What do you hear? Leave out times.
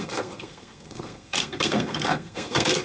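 A motherboard being set into a steel PC case and fastened down with a screwdriver.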